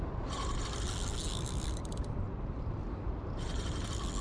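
Spinning reel cranked in two spells under the load of a large, hard-pulling hooked fish, giving a mechanical whirring and clicking. Heavy wind rumbles on the microphone throughout.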